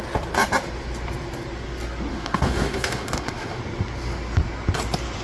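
A few separate light knocks and clicks of jars and fuel containers being handled, over a steady low hum.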